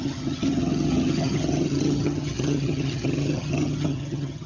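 An engine running steadily, its sound easing off slightly near the end, with some light clatter.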